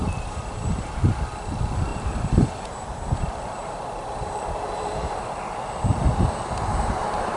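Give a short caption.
Wind buffeting the microphone in uneven gusts, over the faint hum of a small electric RC airplane's motor and propeller flying at a distance.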